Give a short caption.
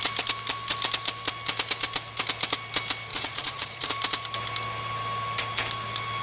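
Spyder E99 paintball marker firing on CO2.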